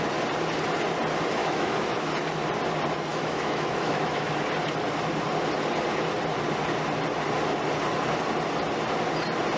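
Liebherr R 950 Demolition long-front excavator running steadily under load, its diesel hum under a continuous clatter and crunch of concrete and masonry breaking away from a building and falling.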